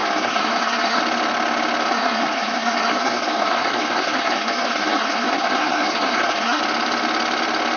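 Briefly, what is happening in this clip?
Film projector running.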